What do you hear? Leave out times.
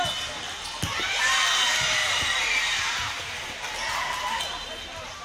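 Indoor volleyball game sounds in a large echoing hall: a few sharp ball hits and sneaker squeaks on the hardwood court, under players and spectators calling out.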